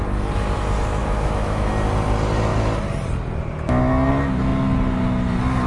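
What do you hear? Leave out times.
KTM Duke 250's single-cylinder engine under way, its pitch climbing repeatedly as it pulls through the revs.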